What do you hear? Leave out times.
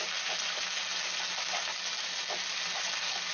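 Pork neck, mushrooms and vegetables sizzling in oil in a large round frying pan: a steady frying hiss with scattered small crackles and pops.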